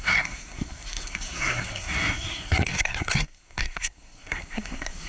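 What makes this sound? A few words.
water splashing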